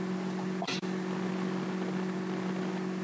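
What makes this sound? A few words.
hum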